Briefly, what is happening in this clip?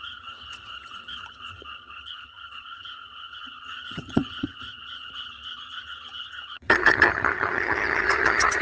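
Dense chorus of many frogs croaking at once.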